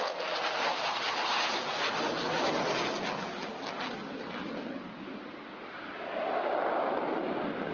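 Saab JAS-39 Gripen's single Volvo RM12 turbofan jet engine running at high power in flight, with a crackling roar. The noise eases off about four and a half seconds in and swells again near the end as the jet turns.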